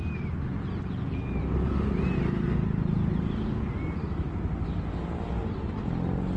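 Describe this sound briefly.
Road traffic noise.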